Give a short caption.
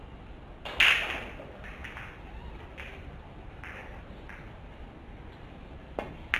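Pool shot in a nine-ball match.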